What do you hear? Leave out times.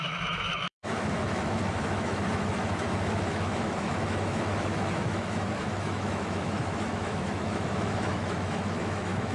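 Allis-Chalmers WD tractor's four-cylinder gasoline engine running steadily under load while driving a mounted two-row corn picker through standing corn.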